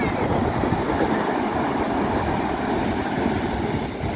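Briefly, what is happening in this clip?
Sea surf breaking and washing up a sandy beach: a steady rush that swells and eases as each wave comes in, with faint voices of people in the water.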